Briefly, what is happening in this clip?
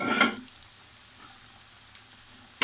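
Bread-crumbed potato balls frying in hot oil in a metal wok, a faint sizzle. Two short knocks cut through it.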